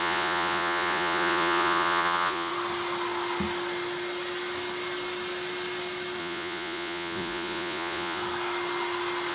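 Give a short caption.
1988 Panasonic MC-E62 cylinder vacuum cleaner running, a steady motor whine under the rush of air.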